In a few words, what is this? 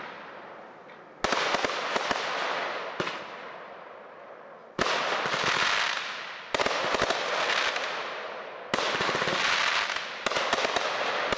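fireworks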